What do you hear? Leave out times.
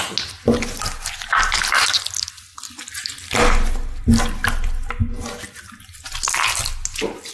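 Hands squeezing and kneading slime: wet squelching and crackling in repeated swells.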